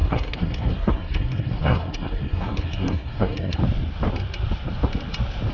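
Wind noise on a GoPro's microphone from riding a road bike at about 18 mph: a steady low rumble broken by frequent short gusts.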